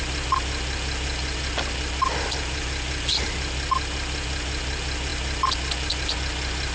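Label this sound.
car engine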